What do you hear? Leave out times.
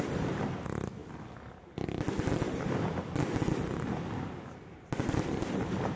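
Bolognese-style battery fireworks.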